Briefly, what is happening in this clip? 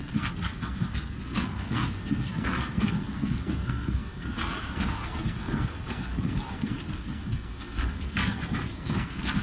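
Electric locomotive hauling a freight train passes at speed.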